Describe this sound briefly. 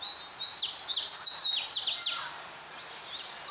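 A songbird singing high, rapid trilled phrases.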